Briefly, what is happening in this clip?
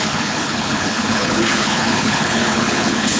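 UV flatbed printer running as its print carriage sweeps back and forth over a wooden pallet: a steady machine hum.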